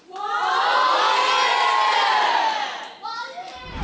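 A crowd of many high-pitched voices cheering together. The cheer swells in, holds loudest around the middle, and dies away about three seconds in.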